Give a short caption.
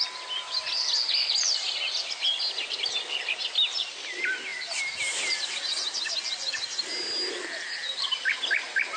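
Many songbirds singing and calling over one another: rapid chirps, trills and whistles, with a faint thin whine of mosquitoes.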